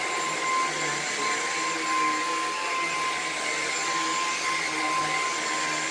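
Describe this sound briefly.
Lupe Pure cordless stick vacuum running steadily while its floor head is pushed across carpet: a constant motor whine with a steady high tone.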